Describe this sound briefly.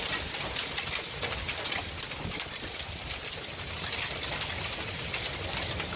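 Small hail mixed with heavy rain pelting down, a dense steady clatter of many tiny impacts over a low rumble.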